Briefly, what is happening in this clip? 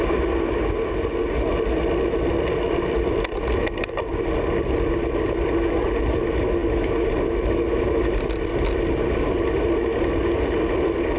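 Wind and road noise on a road bike's handlebar-mounted camera riding in a pack: a steady rushing rumble.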